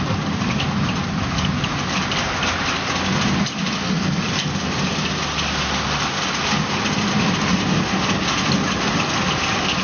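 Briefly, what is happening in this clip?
Heavy rain falling steadily, with low rolls of thunder swelling and fading several times as a thunderstorm weakens.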